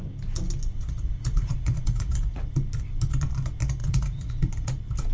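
Typing on a computer keyboard: a run of quick, irregular keystrokes as a name is typed in.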